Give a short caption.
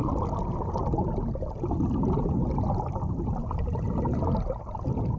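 Underwater sound picked up by a GoPro camera held below the surface: a steady, muffled rush and gurgle of water moving against the camera housing.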